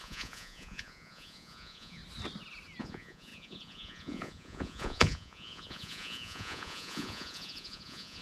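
Birds chirping in short calls, with a few sharp knocks and light handling noises from gear being moved around a car boot; the loudest knock comes a little past halfway.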